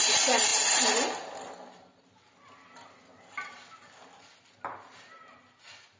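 A handful of small amla (Indian gooseberries) poured into a perforated steel steamer basket: a loud clatter of fruit hitting steel for about a second and a half, dying away. Then a couple of light clinks of steel.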